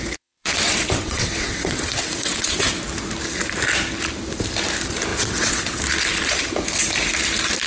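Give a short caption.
Slime packed with foam beads, clay and glitter being pressed and kneaded by hand in a glass dish: irregular crackling and crinkling with many small sharp clicks.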